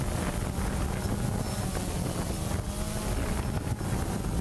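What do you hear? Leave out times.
DJI Phantom quadcopter's four electric motors and propellers buzzing steadily in flight, heard close up from the GoPro mounted under the drone, the pitch wavering up and down as the motors adjust.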